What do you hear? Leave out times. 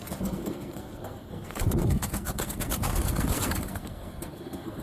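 Domestic pigeons cooing low in the loft.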